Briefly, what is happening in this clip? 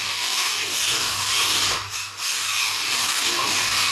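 WLToys micro RC drift cars driving and sliding on a mat track: small electric drivetrains whirring and hard drift tyres scrubbing, a hissing noise that rises and falls as they throttle and slide.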